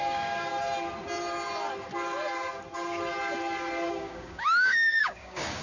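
Diesel locomotive's air horn sounding one long warning blast, several notes at once, for a semi truck stopped on the grade crossing ahead of it; the blast cuts off about four and a half seconds in. Right after it comes the loudest sound, a short high-pitched cry that rises and falls in pitch.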